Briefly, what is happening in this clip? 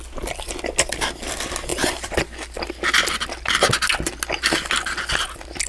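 Close-miked crunching and chewing of a crisp fried egg roll.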